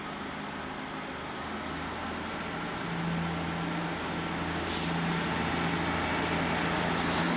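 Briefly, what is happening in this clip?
Class 156 Sprinter diesel multiple unit arriving at a platform, its diesel engines running with a low steady hum that grows louder as the carriages pass close by, along with rushing rolling noise.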